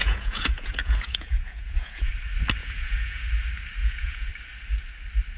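Wind buffeting the microphone as a steady low rumble, with palm fronds rustling and a few sharp clicks and knocks from the snake tongs and fronds being handled.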